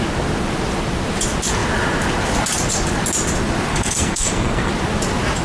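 Dog rooting in bed blankets with its nose, a scatter of short, sharp clicks and rustles bunched in the middle.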